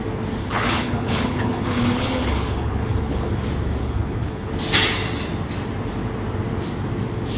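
A few short scraping, clattering sounds as a metal pizza peel takes a pizza out of the oven and slides it onto a wire cooling rack, the loudest about five seconds in, over a steady low hum.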